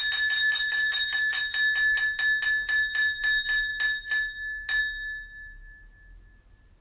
Sound effects > Other
Glass applause 1
Tascam, individual, wine-glass, Rode, indoor, FR-AV2, clinging, XY, glass, cling